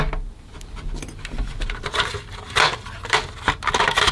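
Hard plastic parts of a 1971 Nintendo Ultra Scope toy periscope clicking and knocking as an internal assembly is worked loose from its casing by hand: a few sharp clicks, the loudest about three seconds in.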